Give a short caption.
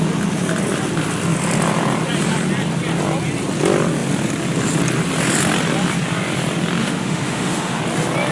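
A pack of off-road dirt bikes riding away from a mass race start, many engines running together in one loud, continuous din, with spectators' voices mixed in.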